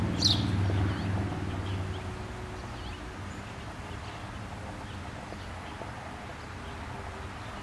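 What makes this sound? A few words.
bird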